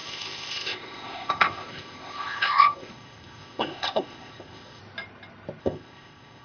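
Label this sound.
wood lathe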